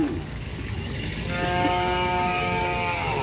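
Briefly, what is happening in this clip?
Young calves bawling: three long calls, each dropping in pitch as it ends.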